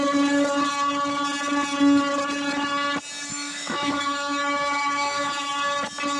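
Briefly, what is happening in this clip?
Corded Makita oscillating multi-tool running at a steady high buzz while cutting a groove into old wooden boat bottom, fitted with a worn blade because staples and nails are expected in the wood.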